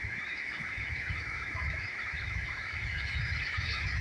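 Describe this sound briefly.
Ocean surf breaking and washing up a sandy beach, heard as an uneven low rumble that swells and fades, under a steady high-pitched hiss that makes the recording sound odd.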